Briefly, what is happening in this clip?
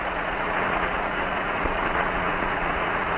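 Hiss and steady hum of the Apollo 8 air-to-ground radio link, open with no one speaking.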